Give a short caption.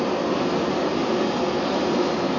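Forge blower running steadily, blasting air into the forge fire, slowly getting louder.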